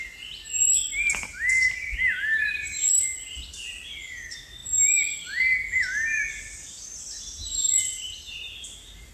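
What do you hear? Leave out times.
Many birds calling at once: a continuous chorus of short chirps and whistles, with one bird repeating a short downward-slurred note again and again.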